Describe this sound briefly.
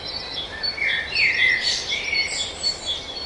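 Birdsong.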